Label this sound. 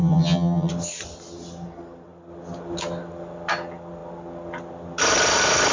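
impact wrench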